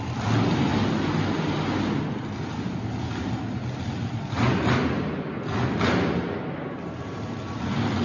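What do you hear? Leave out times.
Monster truck engine running loud, its sound swelling and easing.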